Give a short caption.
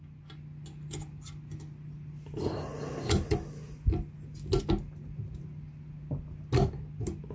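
Scattered metallic clicks and clacks of a Remington 700 bolt being fitted with a no-go headspace gauge, slid into the action and worked by the handle.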